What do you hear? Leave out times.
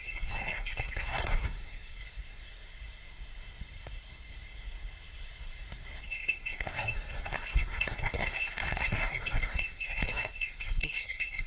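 A small metal bell jingling steadily, in time with walking, with knocks of steps on stones under it.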